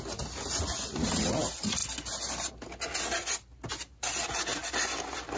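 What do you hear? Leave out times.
White foam packing insert rubbing and scraping against the cardboard box as it is lifted out, in uneven bouts of rustling and scuffing, with a couple of brief pauses.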